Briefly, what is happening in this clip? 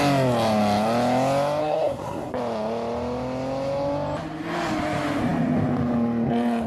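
BMW rally car engines at full throttle.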